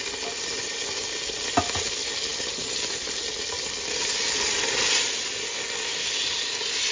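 Melted butter and cream of mushroom soup sizzling steadily in a hot pot, with a single sharp knock about one and a half seconds in and the sizzle swelling briefly around the middle.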